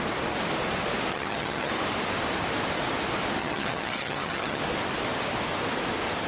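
Steady rush of a creek and waterfall, an even roar of water. A brief high click about three and a half seconds in.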